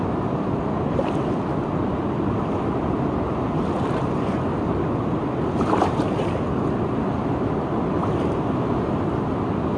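Wide, fast-flowing muddy river rushing over rapids: a steady rush of moving water, with a brief louder splash a little past the middle.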